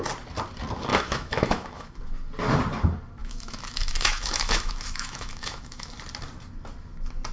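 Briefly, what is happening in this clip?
Upper Deck hockey card packs being torn open by hand, the wrappers crinkling and crackling irregularly, with cards being handled.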